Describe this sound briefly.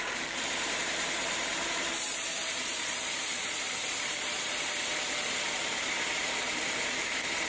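Band sawmill running steadily as it saws a teak log, a continuous mechanical drone with steady machine tones.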